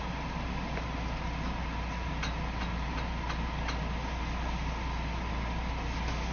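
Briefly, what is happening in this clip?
JR West 221 series electric train standing at the platform before departure.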